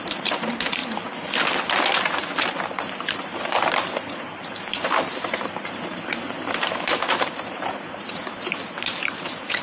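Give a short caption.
A man eating beans greedily from a plate with a spoon: quiet, irregular clinks and scrapes of the spoon on the plate, mixed with chewing.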